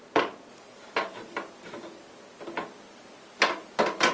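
Metal wood stove door knocking and clanking as it is fitted back onto its hinge pins: about seven irregular sharp metal knocks, with a loud one about half a second in and three close together near the end.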